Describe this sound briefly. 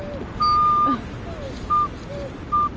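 Two small ocarinas played back and forth: short, pure, hooting notes alternate between a high pitch and one about an octave lower.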